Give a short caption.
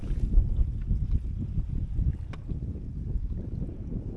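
Wind buffeting the microphone in gusts, a deep rumble.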